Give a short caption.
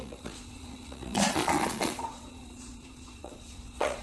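A few sharp knocks and clinks of a metal utensil and a ceramic plate handled at a stainless steel sink.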